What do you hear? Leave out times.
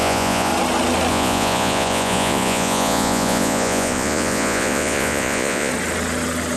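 Helicopter flying close by.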